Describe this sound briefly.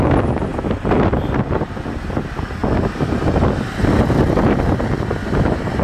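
Road noise of a moving car in city traffic with wind rushing past, heard from inside the car through the side window; it swells and dips unevenly.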